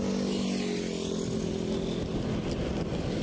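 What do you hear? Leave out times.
Motorcycle engine running on the move, under heavy rushing wind noise on the microphone.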